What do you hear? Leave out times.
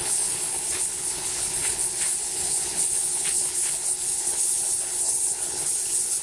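Live-steam scale model of a Monon Mountain-type (4-8-2) locomotive hissing steadily as steam escapes from the engine.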